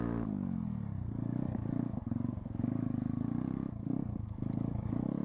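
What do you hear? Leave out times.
Modified TVS Apache RTR 160's single-cylinder engine running under load as the dirt bike is ridden off-road.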